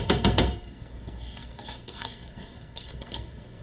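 Chopped onions tipped from a plastic bowl into an empty stainless steel pressure cooker: a quick clatter of pieces landing on the metal in the first second, then a few faint taps.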